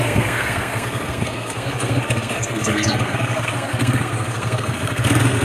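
Motorcycle engine running steadily while riding along a road.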